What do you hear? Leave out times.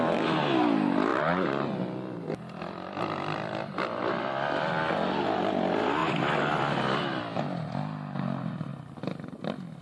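Several motocross dirt bike engines revving as the bikes race around a dirt track, their pitch rising and falling again and again and overlapping one another.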